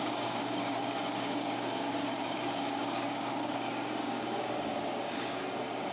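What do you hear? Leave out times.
CNC mill-drill running steadily, its solid carbide end mill cutting a shallow groove in a quarter-inch aluminium plate.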